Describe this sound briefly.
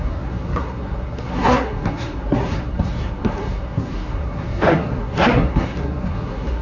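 Small drywall scraper drawn over drywall tape and joint compound on a wall, in a series of short, uneven scraping strokes.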